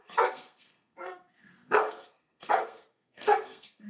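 A boxer dog barking six times in a row, short loud barks spaced roughly half a second to a second apart.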